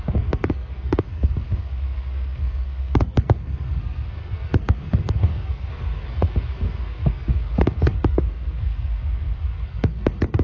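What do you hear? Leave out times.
Aerial firework shells bursting in a big display: many sharp bangs, often several in quick succession, over a steady low rumble.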